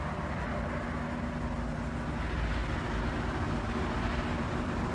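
Steady outdoor background noise, an even wash with a faint low hum underneath.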